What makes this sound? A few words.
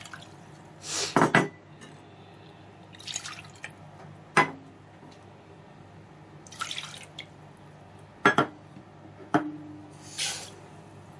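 water tap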